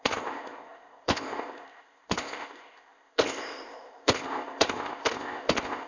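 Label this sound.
pistol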